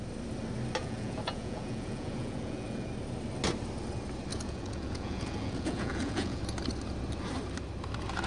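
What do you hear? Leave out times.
Steady low hum of an attic air handler's blower running, with scattered clicks and rattles of hand tools being handled in a tool bag.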